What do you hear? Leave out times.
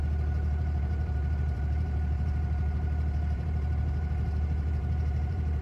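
The inboard diesel engine of an abra, a wooden water taxi, running steadily with the boat under way: a loud, unchanging low drone with a steady whine above it.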